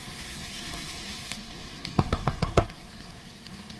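Beef strips, capsicum and onion sizzling in a non-stick frying pan as a spatula stirs them through grated cheese and parsley, with a quick run of five or six sharp knocks of the spatula on the pan a little past halfway.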